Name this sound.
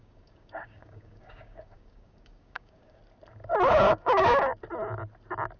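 speargun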